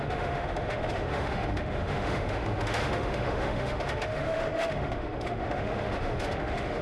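Rally car engine working hard, heard from inside the cabin, its note rising and falling with the throttle on a gravel stage. Stones and gravel tick and rattle against the car throughout.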